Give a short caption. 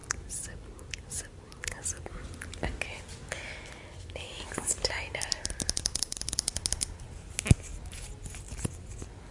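Soft whispering close to a foam-covered microphone, broken by scattered sharp clicks and taps.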